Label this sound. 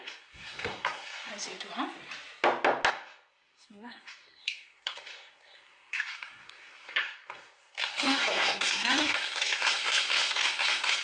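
whisk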